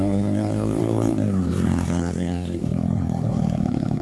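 Single-cylinder engine of a TVS Raider 125 motorcycle running at steady revs through an aftermarket Akrapovic-style exhaust while riding, with a brief shift in engine pitch about one and a half seconds in and a short dip near three seconds.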